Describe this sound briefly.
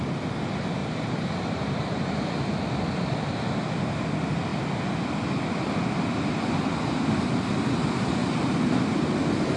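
Ocean surf.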